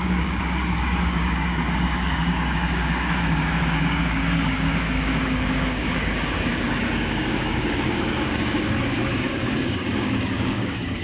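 Diesel engine of a heavy-haul semi tractor pulling a 330,000 lb superload on 16 axles, a steady drone with tyre and road noise. It swells slightly midway and eases off near the end.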